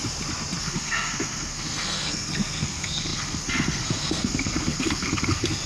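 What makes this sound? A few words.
horse hooves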